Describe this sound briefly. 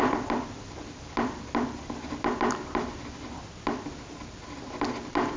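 Metal screwdriver tip scraping hard across a phone's glass back in a scratch test: a long series of short, sharp scrapes and clicks, coming in quick runs with brief pauses between them.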